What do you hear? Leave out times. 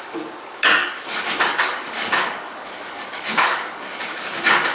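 A wood chisel paring the chamfered end of a hardwood rail by hand: about a dozen short, irregular scraping strokes, some starting with a sharp click.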